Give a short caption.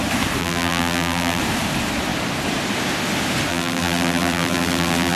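Surf breaking and washing up a shingle beach, with wind rumbling on the microphone.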